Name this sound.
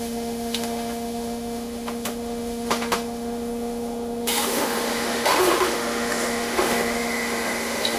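machine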